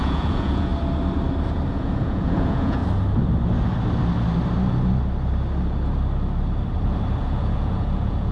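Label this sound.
truck engine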